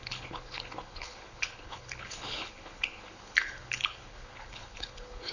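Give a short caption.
Close-miked chewing of a mouthful of rice and eel curry: irregular soft wet mouth clicks and smacks.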